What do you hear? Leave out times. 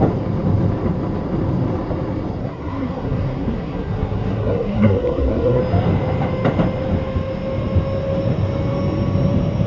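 Keio 8000 series electric train running at speed, heard inside the car: steady running noise with occasional sharp knocks of the wheels over rail joints.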